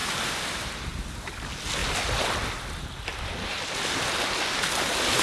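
Small ocean waves washing onto a sandy beach, the hiss swelling and fading about three times, over a low rumble of wind on the microphone.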